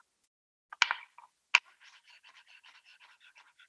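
A kitchen knife chopping avocado on a wooden cutting board: a few separate knocks in the first two seconds, then a quick, faint run of light chops, about six a second.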